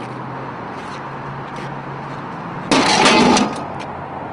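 A single loud crash lasting under a second, about two and a half seconds in, over steady background noise with a low hum.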